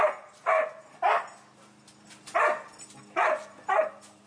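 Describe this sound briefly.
Dog play barking: short, sharp barks in quick runs of several at a time.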